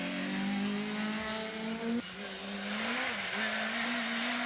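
Rally car engines: a Peugeot 208 rally car accelerating with slowly rising pitch, then an abrupt cut to a Ford Fiesta rally car's engine under power, its pitch rising and dipping briefly and then holding steady.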